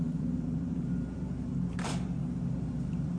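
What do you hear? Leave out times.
Supermarket aisle background: a steady low hum.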